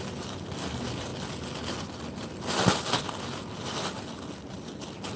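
Thin white plastic bag crinkling and rustling as it is handled and twisted at the top, with a louder rustle about two and a half seconds in.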